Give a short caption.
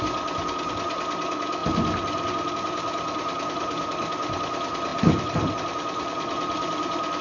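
CNY E960 computerised sewing and embroidery machine running steadily, stitching a programmed pattern on felt with an even motor whine.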